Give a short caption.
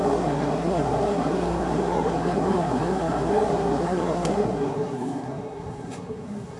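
Shielded metal arc (stick) welding with a 1/8-inch 6013 electrode at 85 amps DCEP, running a straight bead along a butt joint in steel plate: a steady crackle and hiss from the arc over a steady hum.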